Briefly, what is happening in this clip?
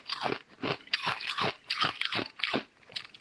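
Someone biting into and chewing a large, thin, star-shaped crisp wafer snack.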